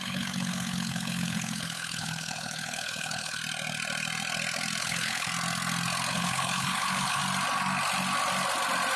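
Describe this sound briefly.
Tractor engine running under load while it drags a rotary tiller through a flooded, muddy paddy.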